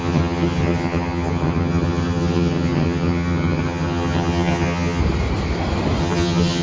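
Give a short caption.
Freight cars of a CSX freight train rolling past on the rails, a steady heavy rumble with wheels clicking over the rail joints.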